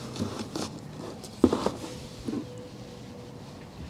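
Handling noise as a boxed power inverter is lifted out of its cardboard box and turned over: cardboard rustling and scraping with a few knocks, the loudest a sharp knock about one and a half seconds in.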